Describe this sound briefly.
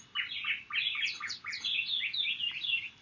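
Songbirds chirping and singing, several overlapping songs with quick calls and rapid trills.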